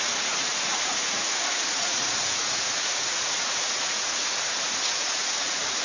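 Steady rain falling on a paved street, an even hiss of many drops.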